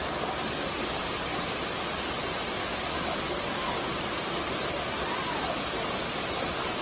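Waterfall pouring over a rock ledge and crashing into a plunge pool: a steady, unbroken rush of falling water.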